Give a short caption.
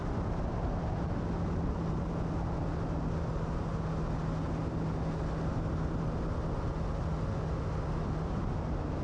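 Motorcycle engine running steadily at cruising speed under a heavy rush of wind and road noise on the camera microphone. Its low note holds steady, dipping slightly in pitch a few times.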